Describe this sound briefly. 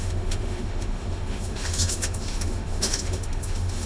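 Wet, water-soaked soap being squeezed and crumbled by hands, giving many short, irregular crackling squishes. A steady low hum runs underneath.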